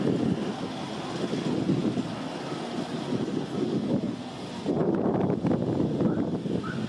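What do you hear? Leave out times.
Rumble of a vehicle driving slowly over a rough unpaved street, heard from inside the cabin, with the engine running and the body and suspension rattling and knocking over the bumps.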